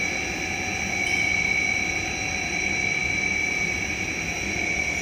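Electric motor and hydraulic pump of a scissor lift's power pack running steadily: a high, even whine over a constant hiss.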